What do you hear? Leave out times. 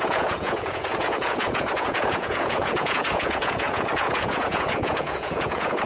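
Loud, fast drumming from a procession drum band.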